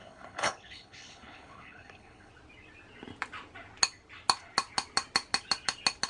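Wire whisk beating a soft margarine mixture in a glass bowl, its wires clinking against the glass. A few scattered taps come first, then about halfway through a fast, even beat of about five clinks a second.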